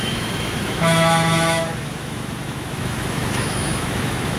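A vehicle horn sounds once, a single steady blast just under a second long, about a second in. Underneath is the constant noise of traffic and water on a flooded road.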